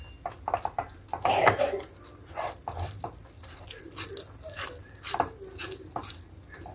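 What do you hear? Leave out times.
Wooden spoon stirring and mashing a thick, sticky mixture of cooked pumpkin, flour and butter in a nonstick frying pan: faint, irregular squelches and scrapes.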